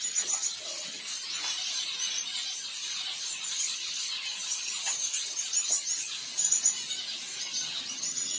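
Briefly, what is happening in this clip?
Many caged Gouldian finches chirping.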